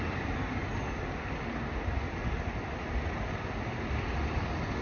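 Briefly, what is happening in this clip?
A fire engine's engine running as the truck pulls slowly out of the station bay.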